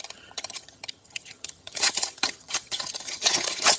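Foil wrapper of a Panini Select football card pack crinkling and tearing as it is handled and torn open, light at first and denser and louder from about two seconds in.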